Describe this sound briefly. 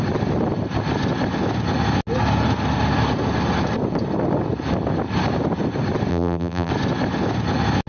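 A moving auto-rickshaw heard from inside the cabin: a steady, loud drone of engine, tyre and wind noise through the open sides.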